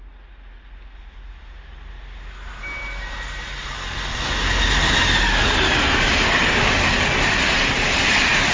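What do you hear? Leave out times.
Irish Rail 201 Class diesel locomotive and its passenger coaches passing at speed.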